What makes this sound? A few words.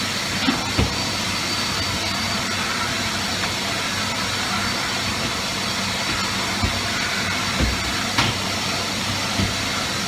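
vacuum cleaner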